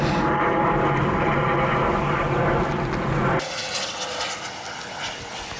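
Honeybees buzzing close by, a steady hum from a brood frame covered in bees. The buzz drops off suddenly a little past halfway, leaving a fainter hum.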